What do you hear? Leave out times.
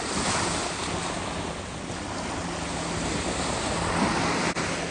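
Small surf breaking and washing up on a sandy beach.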